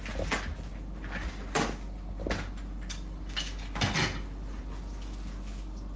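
Parts of a Jolly Jumper baby jumper stand being handled during assembly: a run of sharp clinks and knocks, the loudest about one and a half seconds in and again about four seconds in, then they stop.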